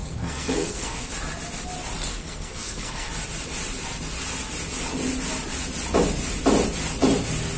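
Whiteboard eraser rubbing back and forth across a whiteboard, wiping off marker writing in quiet, continuous strokes.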